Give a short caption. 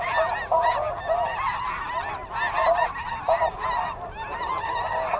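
Snow geese calling, a dense steady chorus of many overlapping honks. A few brief scuffing noises cut through it now and then.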